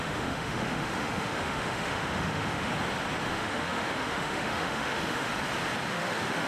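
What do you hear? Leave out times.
Steady, unbroken roar of breaking lake surf and strong wind, with no distinct events.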